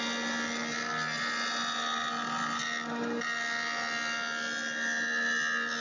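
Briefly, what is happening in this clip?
Woodworking jointer (surface planer) running with a steady hum.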